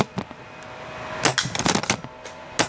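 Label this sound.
airsoft rifle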